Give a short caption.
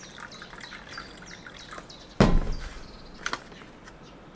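Water poured from a bottle into a small plastic pouch, trickling as the pouch fills.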